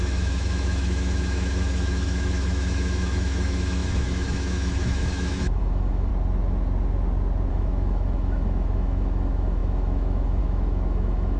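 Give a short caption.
Mercedes-Benz Actros truck's diesel engine running steadily to drive its loader crane's hydraulics while a load hangs from the crane: a loud, steady drone.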